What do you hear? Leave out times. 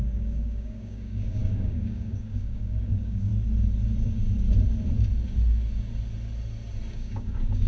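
Hitachi ZX280 excavator's diesel engine and hydraulics working under load, heard from inside the cab.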